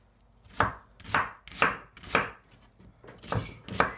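Kitchen knife chopping an onion on a wooden chopping board: six sharp knocks of the blade through the onion onto the board, four in a quick row about half a second apart, then a short pause and two more near the end.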